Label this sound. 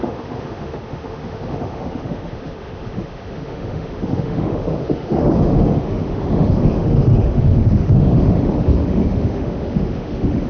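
thunderstorm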